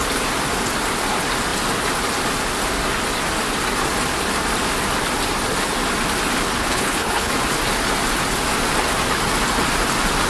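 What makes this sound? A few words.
rain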